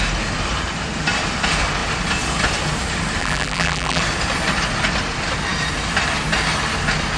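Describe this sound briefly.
Empty covered freight wagons rolling past on the rails, their wheels clacking over the rail joints over a steady rumble.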